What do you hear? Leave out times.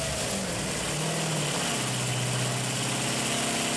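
Supercharged 284-cubic-inch flathead Ford V8 making a full-throttle pull on an engine dyno, from about 2,000 toward 5,000 RPM. After a short rev and settle.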